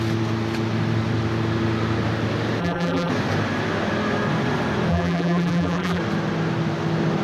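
Steady machine drone with a held low humming tone; the hum shifts in pitch around the middle, and a few faint clicks sound over it.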